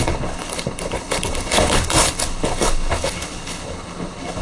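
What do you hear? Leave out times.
A trading card pack's wrapper being torn open and crinkled by hand, in irregular bursts of crackling.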